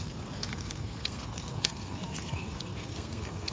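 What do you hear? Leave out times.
Cats chewing and tearing raw fish, heard as scattered small clicks and crunches over a steady low outdoor rumble and a constant high whine.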